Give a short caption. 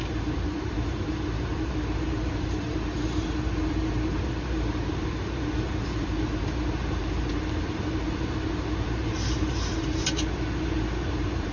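Steady flight-deck noise of a Boeing 737-800 on approach: a constant rush of air with a low steady hum underneath.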